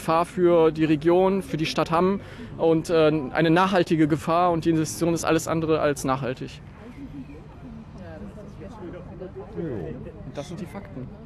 Kranstraße, Hamm, Germany - Mahnwache bei Westfleisch Hamm-Uentrop
Während der Interviewaufnahmen müssen die Sprecher*innen immer wieder pausieren wenn gerade wieder ein Laster mit 200 Schweinen in das Werksgelände einbiegt. Eindringliche Vergegenwärtigung des Ausmasses des Tierschlachtens, dass so der Plan, noch um mehr als das Dreifache anwachsen soll.